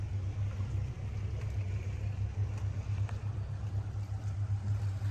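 Motorboat engine running steadily while the boat cruises, a low even hum under a faint rushing noise.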